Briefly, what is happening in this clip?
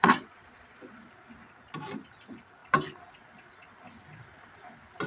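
Plastic spatula knocking and scraping against a wok while stir-frying water spinach: about ten short, irregular clacks over a faint steady sizzle.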